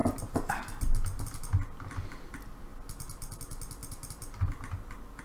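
Clicking and tapping of a computer mouse and keyboard: a short louder knock just after the start, another about half a second in, and runs of rapid faint ticks.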